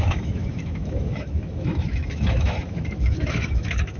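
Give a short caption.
Cabin noise of a moving van: a steady low road and engine rumble, with short rattles and knocks several times.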